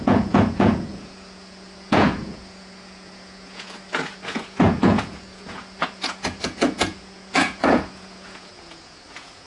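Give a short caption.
Footsteps and bumps through a debris-strewn hallway: uneven clusters of sharp thuds and knocks.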